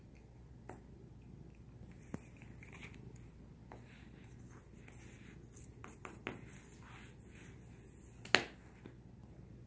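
A pencil scraping and tapping on a paper-covered desk as a cat bats at it: faint scratching with a few light clicks and one sharp click near the end.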